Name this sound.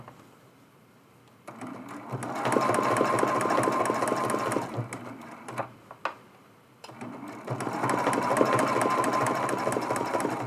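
sewing machine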